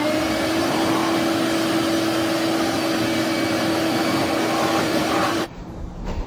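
Wet/dry shop vacuum switched on: its motor spins up over about half a second to a steady whine over a loud rush of air. It stops abruptly near the end.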